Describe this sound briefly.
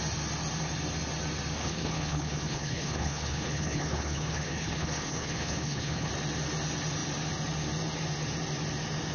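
Dornier 228's Garrett TPE331 turboprop engines and propellers running steadily at taxi power, heard inside the cabin, with a steady low propeller drone.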